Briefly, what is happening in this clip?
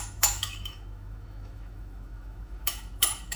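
Kitchen utensils and dishes clinking and knocking at irregular intervals, some strokes coming in quick pairs or threes, over a low steady hum.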